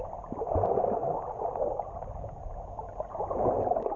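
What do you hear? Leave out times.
Water moving against a GoPro's waterproof housing underwater, heard muffled.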